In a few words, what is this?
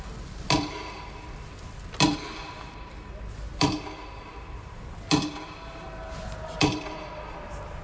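metronome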